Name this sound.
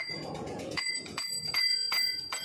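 gear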